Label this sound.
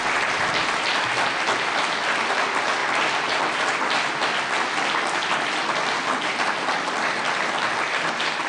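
applause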